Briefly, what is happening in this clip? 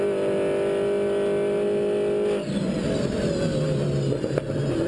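Mini Cooper race car engine heard from inside the stripped-out cabin at racing speed.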